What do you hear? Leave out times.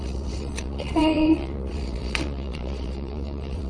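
Paper napkin rubbing across a tiled countertop, wiping up honey, faint over a steady room hum.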